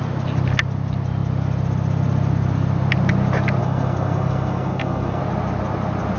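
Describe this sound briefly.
An engine running steadily at a constant speed, a loud low drone, with scattered sharp clicks over it.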